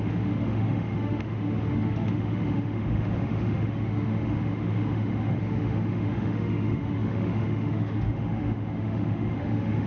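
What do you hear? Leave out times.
Steady cabin drone of a Boeing 777-200LR taxiing, with its General Electric GE90-115B engine running at low power: a constant deep hum and a thin high whine over the rumble of the rolling aircraft.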